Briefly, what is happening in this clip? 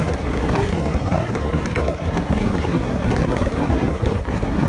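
Loud, steady wind rush battering a microphone held out in the slipstream of a Gatimaan Express coach, mixed with the low rumble of the train running at high speed.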